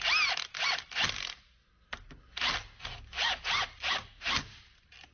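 Cordless drill driving bolts into a hydraulic pump housing in a series of short bursts, the motor winding up in pitch at each trigger pull. The bolts draw the spring-loaded pump segment together so the snap ring can be refitted on the shaft.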